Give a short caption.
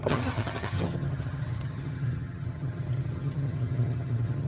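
Hands fitting plastic heater-damper parts under the dash.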